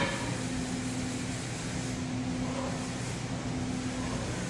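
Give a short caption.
Steady machine hum of a Panasonic robotic welding cell as its six-axis arm steps the torch point to point over the workpiece, with no welding arc.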